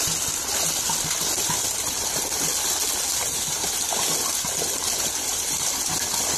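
Water rushing steadily, a constant hiss.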